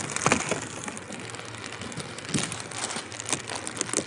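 Light rain falling and pattering: irregular crackling ticks over a soft hiss.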